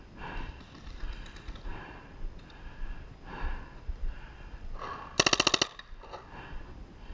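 Tippmann 98 Custom paintball marker with a Response Trigger firing one rapid full-auto burst of about half a second, roughly five and a half seconds in. Before and after it, a steady rhythm of softer thuds comes about every half second or so.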